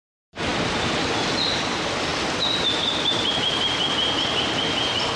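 Steady rush of a rainforest waterfall, starting about half a second in, with a bird calling over it: a long run of short high notes that steps slowly down in pitch from about two and a half seconds in.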